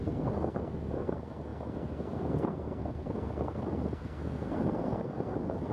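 Steady low drone of a boat engine under wind buffeting the microphone, with the rush of choppy river waves.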